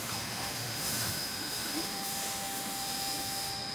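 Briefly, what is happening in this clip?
Traub TNL 12 K CNC lathe running, a steady machine hum with several high, steady whines from its spindles and drives.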